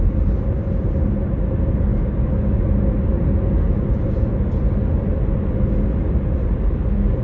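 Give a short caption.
Car driving at a steady speed on a paved road: a constant low rumble of tyre and engine noise heard from inside the cabin.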